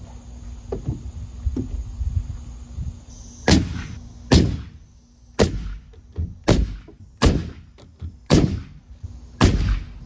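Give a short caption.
Framing nailer firing nails into a header of 2x lumber sandwiching half-inch OSB.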